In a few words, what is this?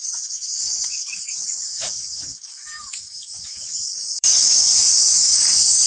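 insects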